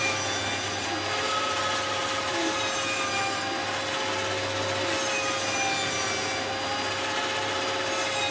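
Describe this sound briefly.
Felder FB501 bandsaw ripping a dead blue cedar log lengthwise.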